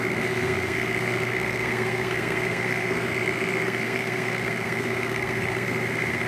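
Diesel injection pump test bench running steadily, its drive motor turning a four-cylinder inline injection pump for an Isuzu 4HG1 engine during calibration: a constant mechanical drone with a steady high whine.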